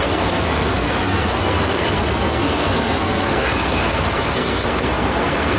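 Fast back-and-forth hand rubbing along the edge of a stitched English Bridle leather handle, burnishing the edge. The even strokes stop about four and a half seconds in.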